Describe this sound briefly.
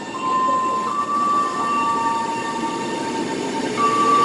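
KRL electric commuter train pulling away from the platform and running past.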